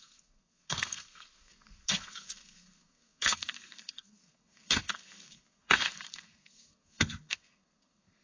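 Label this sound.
pickaxe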